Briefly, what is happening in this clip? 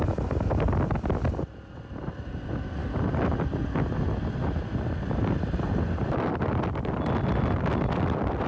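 Wind buffeting the microphone of a moving vehicle, over the rumble of the vehicle itself.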